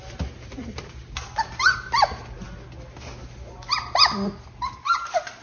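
Young Doberman puppies whimpering and yelping: short high-pitched cries that drop in pitch, several in quick succession about one and a half seconds in and again through the last two seconds.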